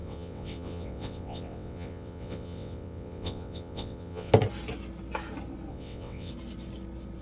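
Light clicks and faint scraping of a small screwdriver's metal tip against a small chrome-plated part of an antique cast iron level, handled closely, with one sharper click a little past halfway.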